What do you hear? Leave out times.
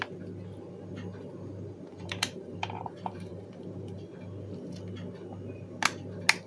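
A plastic LED emergency lamp handled in the hand: scattered light clicks and taps.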